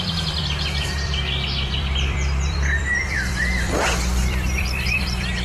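Songbirds chirping and trilling over a steady low rumble of wind on the microphone, with one brief whoosh about four seconds in.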